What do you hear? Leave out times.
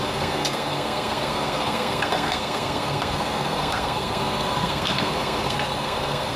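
Sheet-fed printing press running: a steady mechanical hum with a few sharp clicks and knocks scattered through it.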